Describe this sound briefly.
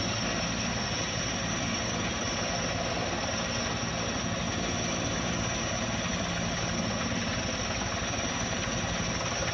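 Firefighting helicopter running close by: a loud, steady turbine whine high above the rotor and engine noise.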